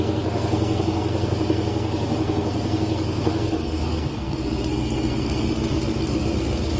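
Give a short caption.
The supercharged 6.4-litre (392) Hemi V8 of a Dodge Challenger idling loud and steady.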